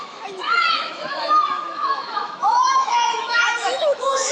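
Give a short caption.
High-pitched children's voices talking and calling out over one another, continuously and fairly loud.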